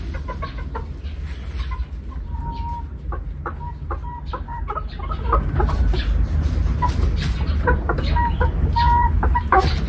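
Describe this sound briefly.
Hens clucking softly in short, low calls.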